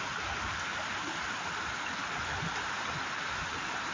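Steady rush of flowing water from a small river.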